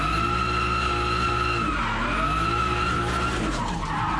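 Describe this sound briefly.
Inside the cabin of a 700 hp Toyota Supra drift car: the engine revs rise and fall over and over while the tyres squeal steadily through long slides.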